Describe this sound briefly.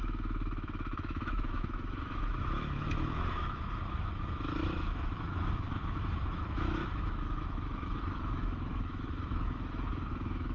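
Motorcycle engine running throughout on a trail ride, its pitch rising and falling several times as the throttle opens and closes.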